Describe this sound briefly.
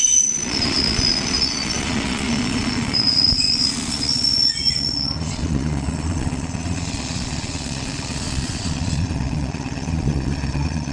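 Russian suburban electric multiple unit pulling into a station.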